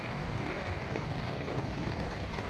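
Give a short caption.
Torrential rain pouring steadily onto paving and a flooded street, with a car's engine and tyres passing close on the wet road.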